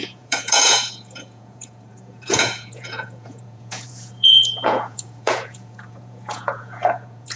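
Scattered table and eating noises: clicks and clinks of a fork against a plate and the crackle of a thin plastic water bottle as it is drunk from, with one brief high squeak about halfway through.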